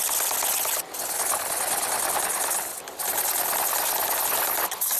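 A large steel gyuto knife blade being rubbed rapidly back and forth on a wet whetstone by hand: a steady scraping rasp of quick strokes, broken by short pauses about a second in, about three seconds in and just before five seconds. The front face is being ground down toward a single bevel.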